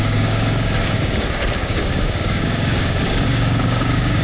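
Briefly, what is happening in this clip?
Motorcycle engine running at steady, low revs while the bike rides a rough gravel track.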